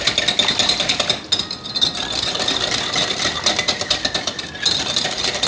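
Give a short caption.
Stainless wire whisk beating a thin mix of oil, milk and sugar in a glass bowl to dissolve the sugar: a fast, continuous rattle and clink of the wires against the glass, stopping briefly a few times.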